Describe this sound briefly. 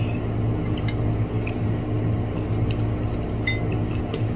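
Tableware clinking and tapping during a meal.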